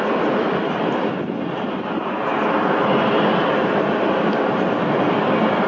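Jet airliner engines running, a steady rushing noise that swells slightly about two seconds in.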